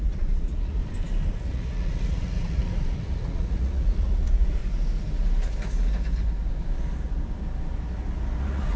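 Inside the cab of a Volkswagen Crafter van on the move: a steady low engine and road rumble, with a couple of light clicks about five and a half seconds in.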